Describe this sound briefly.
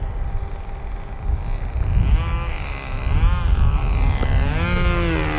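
Small gasoline engine of a radio-controlled model airplane flying past. Its pitch swoops up and down as the plane comes close.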